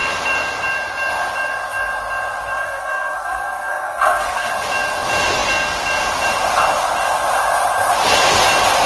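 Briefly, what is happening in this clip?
Autorack freight cars rolling past: the steady rumble and clatter of steel wheels on rail.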